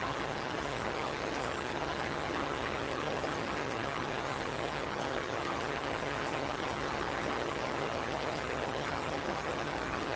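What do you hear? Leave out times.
Steady rushing, splashing water, even and unbroken.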